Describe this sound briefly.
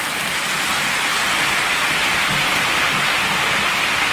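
OO gauge Bachmann Class 20 model train with its tank wagons running on the layout track, giving a steady rolling hiss of wheels on rail.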